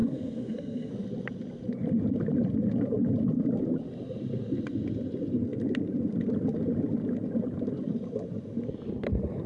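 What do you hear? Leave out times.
Scuba diver's breathing heard underwater.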